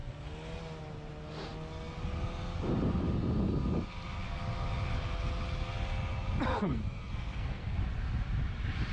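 Dog sled running over a snow trail behind its team: a steady rumble and scrape of the runners with wind on the microphone, and faint steady tones under it. About six and a half seconds in, a short high sound glides quickly downward.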